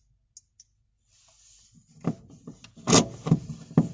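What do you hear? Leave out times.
Irregular clicks, taps and rubbing of hands working a clear plastic cover on a metal panel.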